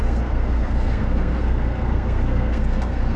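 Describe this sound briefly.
Steady low mechanical drone, like an engine or motor running at a constant speed.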